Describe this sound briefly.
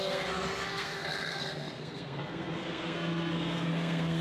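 Race cars' engines at high revs as cars pass on the circuit, several engine notes overlapping and stepping up and down in pitch.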